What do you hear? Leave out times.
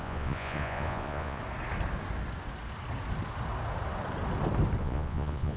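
Car driving in city traffic: a steady low rumble of road and wind noise on the microphone.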